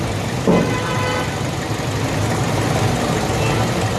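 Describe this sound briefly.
Car engine idling steadily in the engine bay, with scattered clicks and knocks as hands fit wiring and a plastic connector onto the EVAP purge vacuum switching valve.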